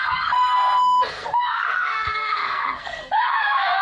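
Woman screaming in fright, loudest in the last second. Early on, a steady bleep tone sounds twice over speech.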